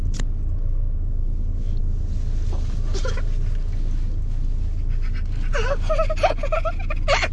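Steady low drone of a small three-cylinder 1.0-litre Fiat's engine and road noise, heard from inside the cabin while driving. From about five and a half seconds in, a child laughs and squeals loudly.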